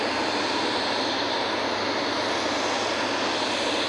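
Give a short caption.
Boeing 747's jet engines running at low power as the airliner taxis, a steady, even rushing noise.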